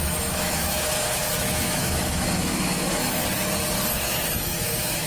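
Deerma DX118C corded stick vacuum cleaner running steadily: a constant rush of air with a faint motor whine as its floor head is pushed over a dusty floor.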